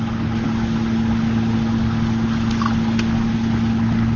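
A machine's steady low hum, as of a motor running at constant speed, holding one unchanging pitch. A few faint light ticks come about halfway through.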